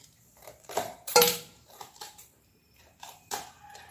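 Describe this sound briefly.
Golden retriever chewing and crunching raw cauliflower leaves and stalks, with scattered clicks and taps from a knife cutting cauliflower over a steel pot and a few louder sharp crunches.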